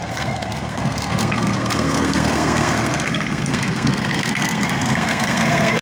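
Children's battery-powered ride-on ATV driving on asphalt: its electric motor and gearbox whine, with the wheels rolling on the road, growing louder as it comes closer. The sound drops out for an instant near the end.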